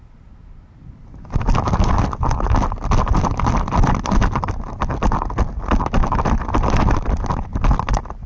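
Paraglider pilot touching down on grass and running out the landing: quick thudding footsteps mixed with rustling and knocking of harness and clothing close to the camera. The sounds start suddenly about a second in and ease off near the end as the steps become a walk.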